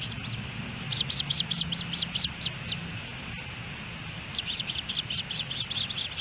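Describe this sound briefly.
Ospreys calling.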